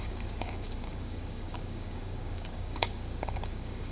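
Light clicks of the small parts of a Nokia Lumia 925 phone being handled during disassembly, a few scattered taps with one sharper click about three seconds in, over a faint low hum.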